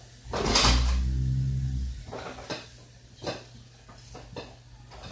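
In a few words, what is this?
handling noise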